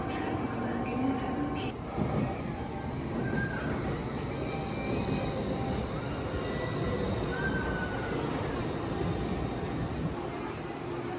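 N700S Shinkansen bullet train moving past alongside the platform: a steady rush of wheels and air, with a couple of short, high squealing tones partway through.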